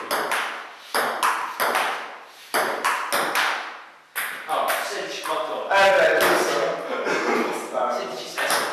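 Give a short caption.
Ping-pong ball rallying.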